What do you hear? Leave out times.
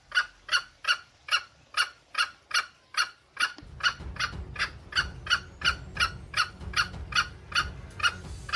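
Junglefowl clucking.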